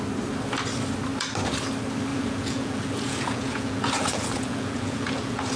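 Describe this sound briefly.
A metal spoon mixing egg-coated shredded cabbage, carrot and ham in a stainless steel bowl: scattered clinks and scrapes of metal on the bowl over soft wet mixing. A steady low hum runs underneath.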